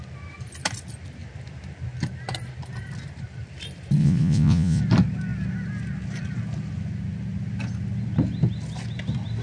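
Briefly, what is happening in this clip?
Clinks, rattles and knocks as gear is handled at the back of a pickup truck's bed canopy.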